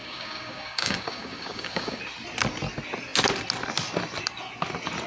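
Handling noise close to the microphone: scattered knocks, taps and rustles as a plastic action figure and the recording device are moved about, starting about a second in, with the loudest knock about three and a half seconds in.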